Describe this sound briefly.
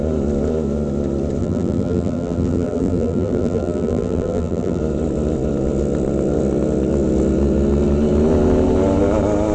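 Small two-stroke motorcycle engine running under way on a rough gravel track.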